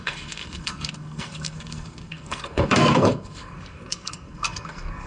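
Spark plugs and hand tools being handled: light metallic clicks and clinks, with one louder clatter about two and a half seconds in that lasts about half a second.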